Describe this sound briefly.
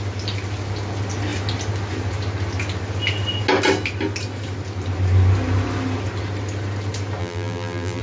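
Bondas deep-frying in oil in an iron kadai: a faint sizzle with scattered small crackles over a steady low hum.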